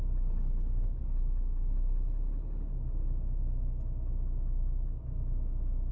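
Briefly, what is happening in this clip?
Diesel engine of a rigid lorry heard from inside the cab, running steadily while the lorry creeps along at low speed, with a few faint clicks.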